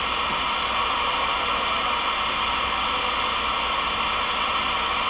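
Galaxy DX 33HML CB radio's speaker giving steady static hiss on an open channel, with no station coming through.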